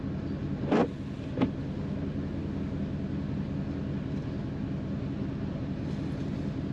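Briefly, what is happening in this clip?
Car engine idling steadily with a low hum.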